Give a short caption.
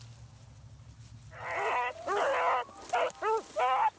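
Beagle hounds giving voice on a hunting run.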